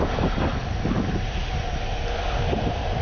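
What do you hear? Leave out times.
Wind rushing over the microphone and rattling road noise from a Brompton folding bike speeding downhill, with frequent short knocks from bumps and a faint steady hum underneath.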